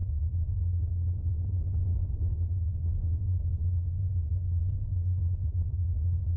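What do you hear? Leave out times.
Steady loud low rumble from a bicycle rolling down a gravel track, picked up by a camera clamped to the handlebars, with a few faint ticks and rattles.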